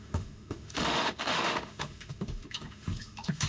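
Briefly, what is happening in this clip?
Water splashing and running.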